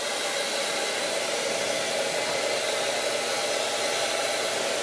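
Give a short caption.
Kingstar 1875W ionic salon hair dryer running steadily.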